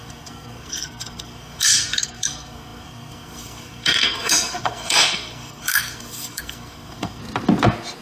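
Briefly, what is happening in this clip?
Irregular metallic clicks, scrapes and clinks of a SIG Sauer M400 AR-15's parts being handled: the charging handle slid out of the upper receiver and pieces moved on the tabletop.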